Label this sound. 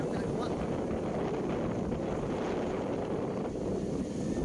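wind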